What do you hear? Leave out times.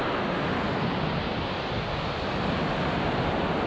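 Rough ocean surf breaking and washing up a pebble beach, a continuous rushing that swells and eases as the waves come in.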